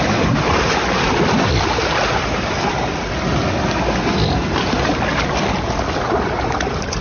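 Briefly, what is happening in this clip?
Wind buffeting the microphone over moving seawater, a steady rushing noise.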